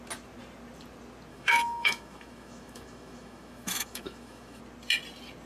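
Glass blender jar and its lid being handled on a countertop. A sharp clink with a short ring comes a little under two seconds in, then a lighter knock. Softer knocks follow, and another sharp clack comes about five seconds in.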